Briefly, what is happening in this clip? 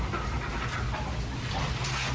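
A pet dog panting close by, over a low steady hum.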